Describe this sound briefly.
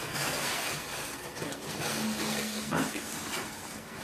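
Someone moving about and handling objects: irregular rustling, knocks and bumps.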